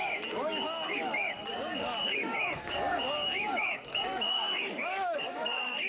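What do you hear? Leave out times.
A crowd of mikoshi bearers chanting and shouting together as they carry a heavy portable shrine, with a shrill whistle sounding over them in rapid repeated blasts.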